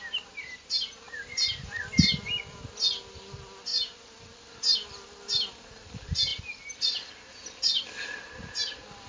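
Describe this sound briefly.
Bees buzzing faintly as they fly around lavender, the hum rising and fading as they pass.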